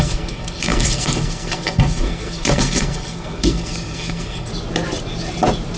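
Gloved hands handling and opening a cardboard trading-card box: a handful of short knocks and scrapes of cardboard, with a sharp click shortly before the end, the loudest of them.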